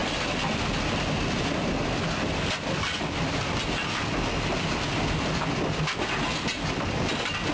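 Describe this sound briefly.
Steam locomotive V-820 running under way, heard from inside its cab: a loud, steady din of the engine and wheels clattering over the rails, with occasional sharp clanks.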